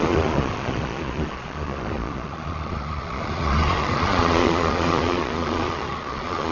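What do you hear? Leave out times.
Seibu Shinjuku Line electric commuter trains passing at speed one after another, a loud rush and rumble of wheels on rail. In the later pass a steady pitched hum runs under the wheel noise.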